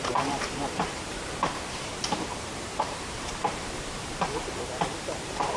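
About ten sharp chopping strokes, evenly spaced roughly two-thirds of a second apart, from a harvester cutting at the crown of a coconut palm, heard faintly from below.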